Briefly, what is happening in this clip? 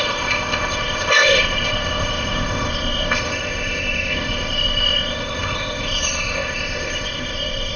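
A heavy lorry's diesel engine rumbles as it works round a hairpin bend.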